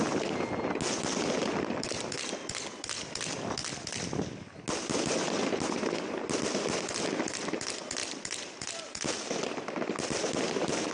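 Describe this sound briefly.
A 49-shot consumer fireworks cake firing in rapid succession.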